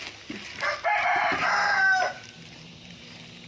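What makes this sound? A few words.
rooster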